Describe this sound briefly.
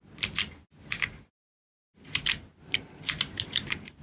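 Georgi stenographic keyboard being chorded: quick clusters of sharp key clicks as several keys are pressed together and released, in about five bursts with short pauses between.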